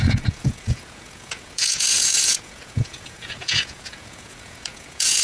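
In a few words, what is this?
welder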